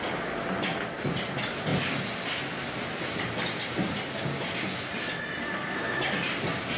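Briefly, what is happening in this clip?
Woodworking machine running steadily as wooden boards are fed through it, a loud continuous mechanical noise with scattered clicks.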